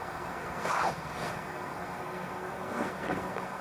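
Steady outdoor background noise with a faint low hum, and a short falling squeak about a second in.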